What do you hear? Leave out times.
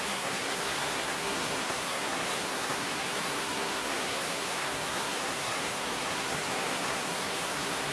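River water pouring over a low rocky waterfall and rushing through the rapids below: a steady, unbroken rush of water.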